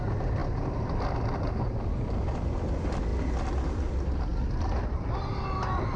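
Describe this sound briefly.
Onboard sound of an Intamin inverted roller coaster running at speed through its inversions: heavy wind buffeting the microphone over a steady low rumble of the train on the track.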